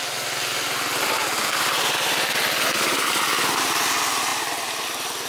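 A motor vehicle passing by: its engine grows louder, is loudest about two and a half seconds in, then fades away.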